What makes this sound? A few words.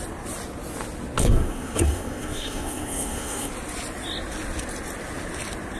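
thump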